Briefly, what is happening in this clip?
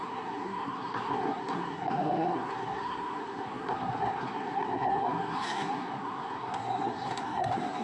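Siemens Combino low-floor tram running past on street track with a steady whine.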